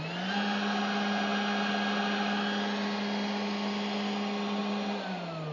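Brushless spindle motor on a 3018 CNC router spinning up with a rising whine to about 12,000 RPM, which it reaches about half a second in. It holds a steady high whine, then drops in pitch near the end as the manual speed knob is turned down.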